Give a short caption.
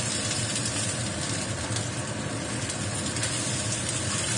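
Two threadfin fish sizzling steadily as they dry-fry in a nonstick frying pan.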